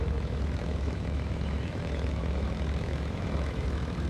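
Yakovlev Yak-55 aerobatic planes' nine-cylinder radial engines running at idle as they taxi, a steady low propeller drone.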